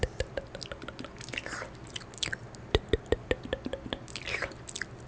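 Close-miked wet mouth sounds: quick irregular clicks, smacks and pops of lips and tongue, with a couple of breathy puffs about one and a half seconds in and near the end.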